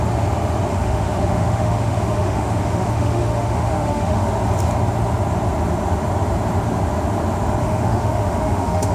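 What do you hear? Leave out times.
Steady flight-deck noise of a Boeing 747-400 during takeoff: its four turbofan engines and the rushing air heard inside the cockpit as an even roar over a deep low rumble.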